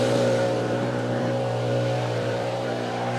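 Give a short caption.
Backpack leaf blower running steadily, its engine note holding one even pitch, as it blows debris down a stone walkway.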